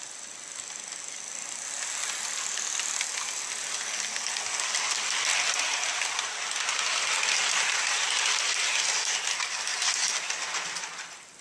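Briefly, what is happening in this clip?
HO scale model passenger train, an E8 diesel model pulling coaches, rolling along the track with a steady rattle and many small clicks from wheels over rail joints.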